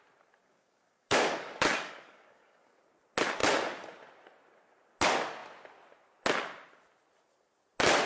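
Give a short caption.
Weco Bloody Mary 12-shot consumer firework battery (cake) firing.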